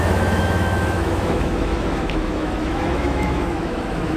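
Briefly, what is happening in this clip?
A large amphibious military truck's engine running as it drives slowly.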